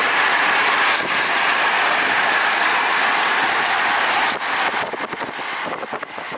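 Wind rush and road noise from a moving car, steady for about five seconds, then rougher and gusting.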